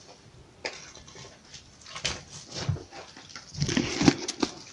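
Fireworks boxes and firecracker packs being handled and set down on an upholstered sofa: scattered light knocks and rustles, with a cluster of them about four seconds in.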